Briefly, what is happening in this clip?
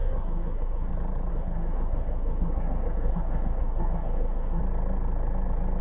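Land Rover Freelander driving through deep snow, its engine and running gear making a steady drone.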